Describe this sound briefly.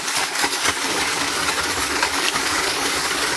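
Water surging out of a 5 HP pump set's 4-inch delivery hose into a brick tank as the pump gets going.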